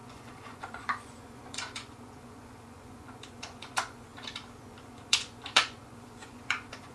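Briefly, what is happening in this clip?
Irregular sharp clicks and light taps in small clusters, from metal bolts and the small supplied assembly tool being worked into a wooden table's legs and frame by hand.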